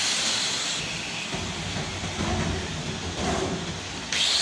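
Electric angle grinder running off the work: about a second in its sound falls quieter and the high hiss drops away. Near the end it jumps suddenly back to a loud grinding hiss as it bites the steel of an ice-block can being repaired.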